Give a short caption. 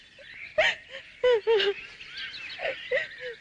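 Birds calling: short, falling calls at irregular intervals over a busy chorus of high chirping.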